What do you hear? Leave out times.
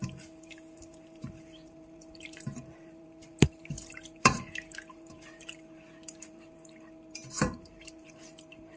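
White sauce heating in a pot, with scattered small pops and plops over a steady hum. Later a silicone spatula stirs and scrapes through the sauce.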